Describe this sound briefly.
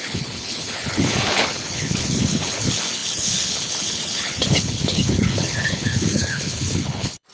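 A metal spatula stirs and scrapes prawns in an iron kadhai over faint frying, with irregular low knocks.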